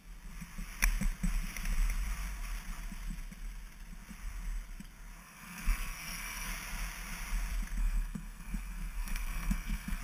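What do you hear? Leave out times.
Mountain bike running fast down a dirt trail: wind buffeting the action camera's microphone and the tyres rolling on dirt, swelling and easing with speed. A few sharp clicks and knocks from the bike rattling over bumps.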